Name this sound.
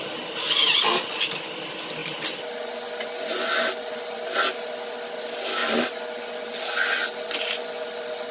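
cordless drill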